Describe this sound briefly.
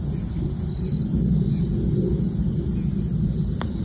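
Steady high-pitched insect chorus over a low, fluctuating outdoor rumble.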